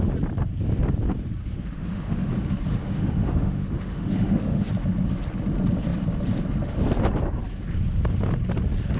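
Wind buffeting the microphone: a loud, gusty rumble that rises and falls, with a few faint knocks.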